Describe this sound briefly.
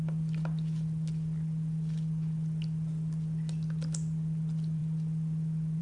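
A steady low hum runs throughout.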